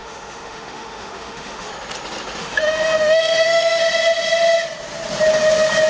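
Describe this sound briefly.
Steam locomotive whistle sounding two blasts.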